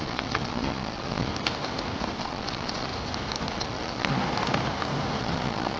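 Steady rain: an even hiss of falling rain with many separate drops tapping close by.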